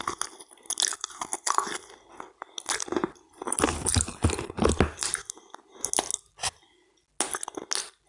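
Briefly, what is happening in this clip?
Close-miked wet chewing of pressed clay 'halva' coated in kaolin cream.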